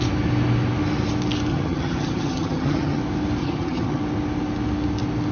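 Steady background hum with one constant low tone, and a few faint light ticks as fishing line and hooks are handled.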